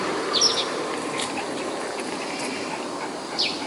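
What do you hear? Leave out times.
Eurasian tree sparrows chirping: short, faint single chirps.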